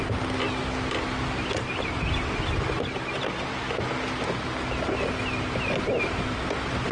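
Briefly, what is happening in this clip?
Plastic windshield cowl panel being pressed into place, with sharp clicks and knocks from its clips snapping in and the plastic being handled, over a steady background hum.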